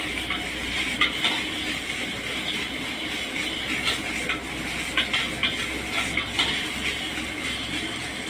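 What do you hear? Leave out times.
Fried rice sizzling in a wok over a gas burner, with a metal ladle scraping and clanking against the pan again and again as it is stirred and tossed.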